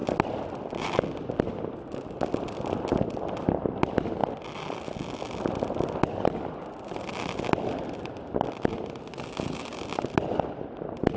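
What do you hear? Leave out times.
Many fireworks and firecrackers going off all around at once: a continuous din of crackling with sharp bangs coming thick and fast, never letting up.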